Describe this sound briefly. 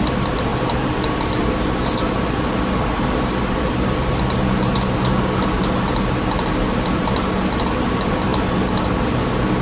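Button clicks of an HP X1500 wired computer mouse, light, quick clicks often in pairs, coming in irregular clusters with short pauses between. A faint steady hum runs underneath.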